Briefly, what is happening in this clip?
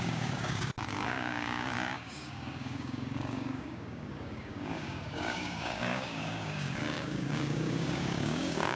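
Motocross dirt bike engines revving hard and backing off as the bikes ride the track and take the jumps, the engine pitch rising and falling throughout.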